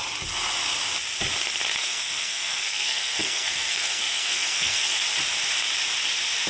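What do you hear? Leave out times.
Breakfast sausage sizzling as it browns in a hot nonstick skillet, with a spatula tapping and scraping in the pan now and then.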